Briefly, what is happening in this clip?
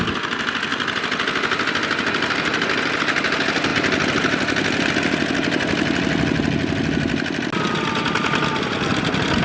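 Single-cylinder diesel engine of a Kubota two-wheel walking tractor running steadily under load as it hauls a loaded trailer through deep mud.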